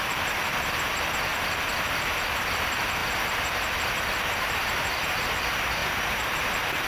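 Steady rushing background noise, even in level, with a faint, fast, high-pitched pulsing throughout and a single light click near the end.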